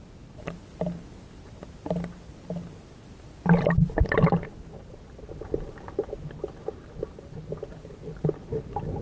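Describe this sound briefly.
Muffled sound through an action camera's waterproof housing: a few light knocks.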